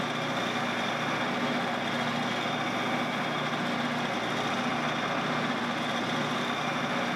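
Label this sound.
Shopsmith motor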